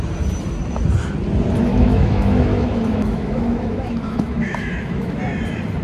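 City street ambience: a steady low traffic rumble, with a pitched engine-like drone for about two seconds in the middle and a few short high calls near the end.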